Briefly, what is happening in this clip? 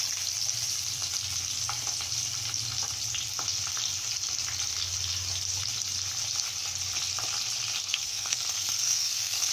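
Chicken and chicken-intestine pieces frying in hot oil in a kadai.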